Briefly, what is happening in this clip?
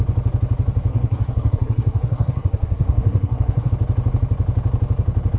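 Honda FourTrax Foreman ATV's single-cylinder four-stroke engine running steadily while cruising at an even speed on a dirt road.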